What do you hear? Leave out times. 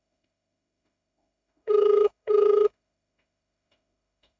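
Telephone ringback tone of an outgoing call.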